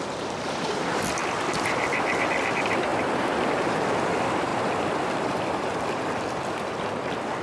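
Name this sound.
ocean waves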